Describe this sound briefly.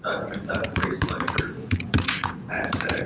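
Computer keyboard typing.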